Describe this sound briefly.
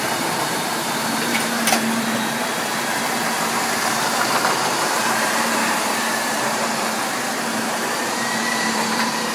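Tri-ang and Lima model railway trains running on the track: motor hum and wheel rumble, with a few sharp clicks.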